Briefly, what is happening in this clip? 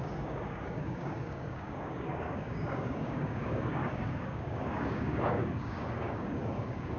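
Twin-engine jet airliner passing overhead, a steady rumbling engine noise that grows slightly louder.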